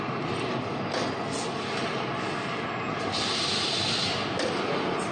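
2D CNC wire bending machine running steadily, with two sharp clicks about three and a half seconds apart and a short hiss a little before the second click.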